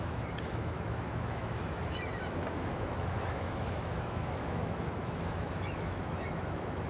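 Outdoor ambience: a steady low rumble with a few short, falling bird calls scattered through it.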